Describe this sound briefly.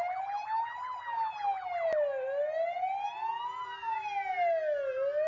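Sirens of a convoy of fire engines wailing together: several rising-and-falling wails overlap out of step.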